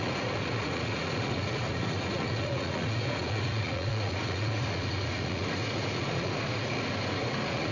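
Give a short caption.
Propeller aircraft's piston engine running steadily: a constant low hum under a broad rushing noise.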